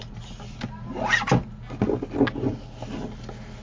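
Fiskars sliding-blade paper trimmer cutting a strip of paper: a rising sliding sound as the blade carriage is run along the rail, ending in a sharp loud click, followed by a few softer scrapes and knocks.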